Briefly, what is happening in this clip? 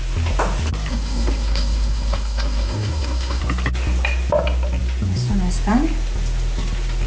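Steady sizzle of saltfish frying in a pan, with scattered light knocks and taps of a wooden rolling pin on a wooden board as dough is shaped and rolled out.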